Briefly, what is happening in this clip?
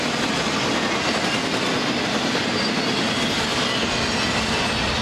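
Freight train cars, auto-racks and double-stack container cars, rolling past at close range: a steady loud rumble and rattle of steel wheels on the rails, with faint thin high-pitched squealing.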